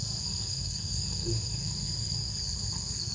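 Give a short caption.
Steady insect chorus: a continuous high buzzing held at two pitches, over a low rumble, with a few sharp clicks and faint rustles scattered through it.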